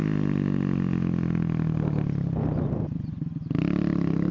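Honda Grom's 125 cc single-cylinder engine running while riding. About two seconds in the note breaks up and drops away briefly, then picks back up with a rise in revs.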